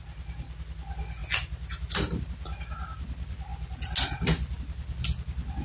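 Small scissors trimming a paper sticker: a handful of faint, sharp snips, a pair about one and a half seconds in and a few more near the end.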